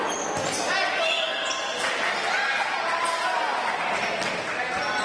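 Dodgeball play in a large hall: players and spectators shouting, with a few thuds of rubber dodgeballs striking the floor or players, echoing.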